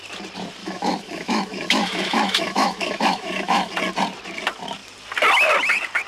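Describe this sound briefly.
Calls of a large African wild animal.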